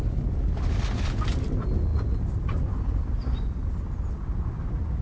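Two dogs romping on grass, their paws giving scattered soft thumps and rustles over a steady low rumble.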